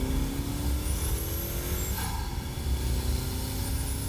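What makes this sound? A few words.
car engine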